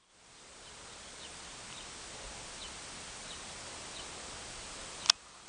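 Backyard outdoor ambience: a steady hiss with faint short chirps repeating about every two-thirds of a second. A single sharp click comes about four and a half seconds in.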